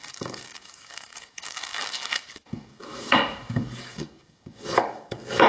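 Dry onion skin rustling and tearing as onions are peeled by hand, then a large kitchen knife cutting through the onions and striking a wooden cutting board: three sharp chops in the second half, the last the loudest.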